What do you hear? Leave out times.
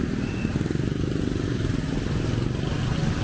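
Street traffic: motorcycles, motorcycle tricycles and cars running along a city street, a steady low engine rumble.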